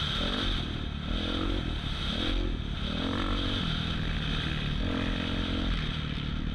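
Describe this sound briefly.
Kawasaki KX450 motocross bike's single-cylinder four-stroke engine revving hard, its pitch rising and falling again and again as the rider opens and closes the throttle through the turns and jumps.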